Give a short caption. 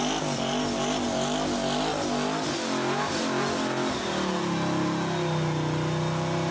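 1966 Chevy C10 pickup's twin-turbo LS V8 revving hard through a burnout, its rear tyres spinning. The engine pitch climbs and drops again and again.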